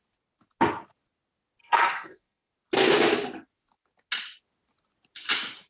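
A small bottle of liquid watercolor being opened and handled: five short knocks and scrapes about a second apart, the one about three seconds in the longest, as the cap comes off and the cap and bottle are set down on the table.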